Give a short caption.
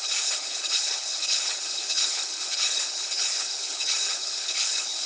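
Stuart Victoria single-cylinder horizontal model steam engine running on compressed air, its exhaust chuffing rapidly over a steady hiss.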